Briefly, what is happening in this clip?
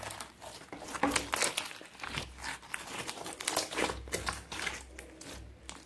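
Hands kneading and squeezing glossy clear slime full of mixed-in beads and glitter, giving a dense, irregular run of wet clicks, pops and crackles.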